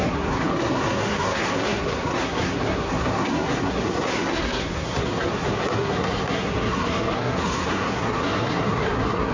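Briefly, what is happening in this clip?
R68 subway train pulling out of the station and running past close by, a loud steady rumble with wheels clattering rapidly over rail joints.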